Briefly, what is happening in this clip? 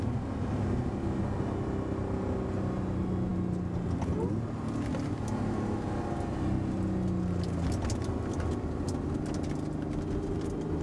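Supercharged V6 engine of an Acura NSX heard from inside the cabin, its revs climbing and dropping several times as the car accelerates and changes gear through the bends.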